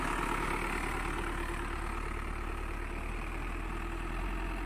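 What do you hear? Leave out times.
Diesel engine of a Cat 424B backhoe loader running steadily while the machine works, its note shifting abruptly several times.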